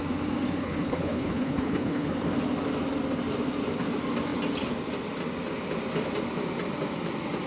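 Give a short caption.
JCB JS205 crawler excavator's diesel engine running steadily under load, with a steady hum, while the machine moves on its steel tracks with a rattling track clatter.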